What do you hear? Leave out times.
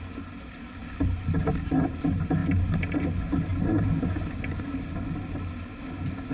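Water rushing along the hull of a heeled sailing yacht under way.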